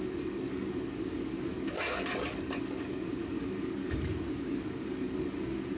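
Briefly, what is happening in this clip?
Kitchen clatter: pots, utensils and a knife on a wooden cutting board knocking now and then.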